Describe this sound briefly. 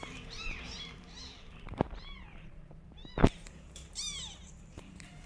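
Newborn kittens mewing over and over in short, high-pitched cries, typical of hungry orphan kittens crying for milk. A few sharp knocks cut in.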